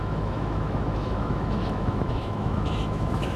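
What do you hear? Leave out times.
Steady wind rumble on the microphone over outdoor arena background, with faint distant voices and a constant thin high tone throughout.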